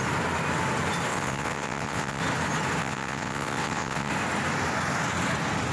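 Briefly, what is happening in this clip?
Combine harvesters' engines running steadily, heard through heavy rumbling noise on the microphone.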